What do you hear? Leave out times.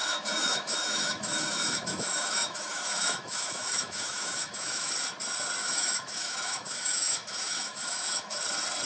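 A power tool working wood: a continuous, even noise with many short clicks all through.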